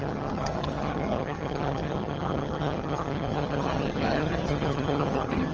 Pernerova ulice, cleaning
city cleaners and sudden quarell of roma citisens.